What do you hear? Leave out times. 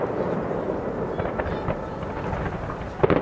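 Fireworks display: a continuous rumble of shell bursts.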